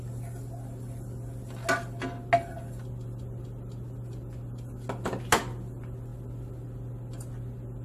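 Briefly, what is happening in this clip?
Wooden spatula knocking and scraping against a stainless steel pan as it spreads cooking oil: scattered clinks in small clusters over a steady low hum.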